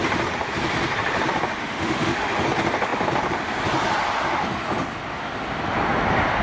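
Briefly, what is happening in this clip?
Class 43 HST power car and its carriages passing through at speed: a continuous rush of steel wheels on rail with rapid clatter over the track, swelling and easing as the train goes by.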